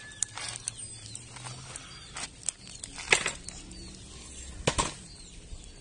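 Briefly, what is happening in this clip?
Outdoor yard ambience: small birds chirping, with a few sharp clicks scattered through it.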